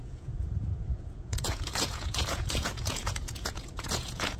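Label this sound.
brushing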